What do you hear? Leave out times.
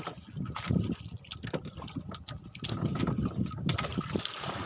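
Water sloshing and splashing around a small boat, with irregular knocks against the hull.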